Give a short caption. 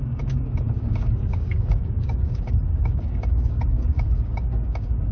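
Steady low road and engine rumble heard from inside a moving pickup truck's cabin, with a scatter of short, light clicks over it.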